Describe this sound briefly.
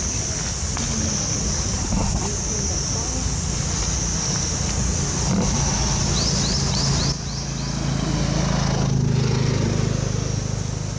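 Steady high-pitched drone of insects.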